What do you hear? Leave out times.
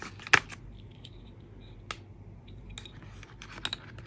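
Packaging being opened by hand: wrap crinkling and tearing with small clicks and knocks. It comes in two busy spells.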